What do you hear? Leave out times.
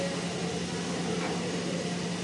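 Pressure washer running steadily: a constant motor hum under the hiss of the water jet as a scooter is washed.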